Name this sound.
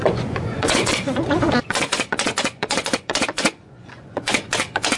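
nail gun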